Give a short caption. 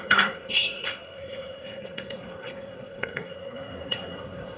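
Kitchen utensils clinking against dishes.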